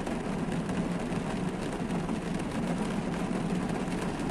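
Steady rain falling on a parked car's roof and windscreen, heard from inside the cabin: a dense hiss with many small ticks of individual drops.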